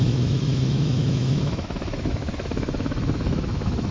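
Helicopter running: a steady mechanical noise with a fast, even flutter, and a low hum that drops out a little under halfway through.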